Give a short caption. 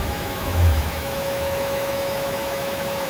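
Prolux X8 Elite backpack vacuum running steadily, with a rushing airflow and a steady motor whine.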